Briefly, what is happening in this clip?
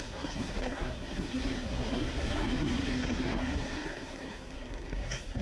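Mountain bike rolling fast down a dirt singletrack, heard from a camera mounted on the bike: tyres running over dirt and small rocks and the bike rattling.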